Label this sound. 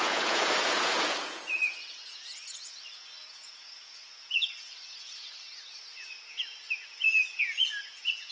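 water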